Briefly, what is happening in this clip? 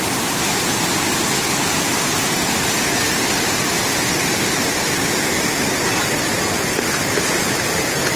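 Water pouring over a low dam and rushing through shallow river rapids: a steady, even rush of white water.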